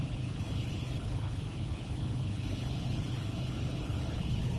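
A small engine running steadily, a constant low hum with no change in pitch.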